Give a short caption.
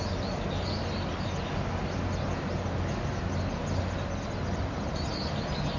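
Steady low drone of a passing cargo ship's engine.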